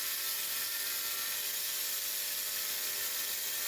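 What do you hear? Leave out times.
Ball-bearing motor, two steel ball bearings on a current-carrying shaft fed about 5 amps of low-voltage AC, spinning with a steady whir and a faint hum.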